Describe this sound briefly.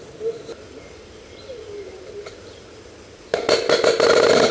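Paintball markers firing.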